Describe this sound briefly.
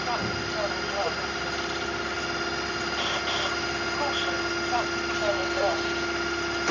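Food-waste collection lorry running close by.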